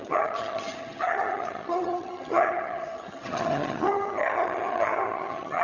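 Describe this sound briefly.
A small dog barking over and over as it runs an agility course.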